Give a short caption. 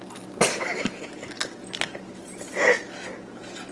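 A person biting into and chewing a piece of flour-crusted fried squirrel: a few scattered crunches and mouth clicks.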